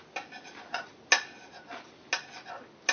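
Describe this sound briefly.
Metal cutlery scraping and clinking against a ceramic bowl: a string of sharp clinks.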